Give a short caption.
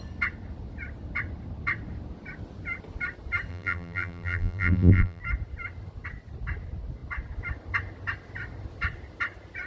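Zebrawood turkey friction call with a glass/aluminum striking surface, played with a striker to imitate a wild turkey.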